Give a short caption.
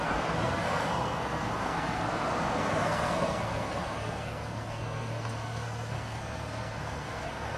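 Road traffic.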